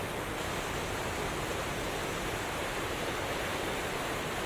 lippstadt, am siek, canou drivers on the river
a group of young canou drivers rehearse loopings with their small kajak boaats
soundmap nrw - social ambiences and topographic field recordings
Lippstadt, Germany